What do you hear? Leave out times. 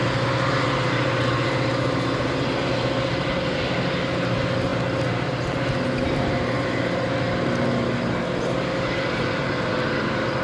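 Metra diesel commuter train pulling away: a steady engine drone with wheel and rail noise that slowly weakens as the train recedes.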